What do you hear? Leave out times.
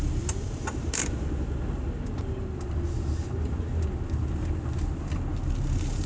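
Car cabin noise: a steady low engine and road rumble.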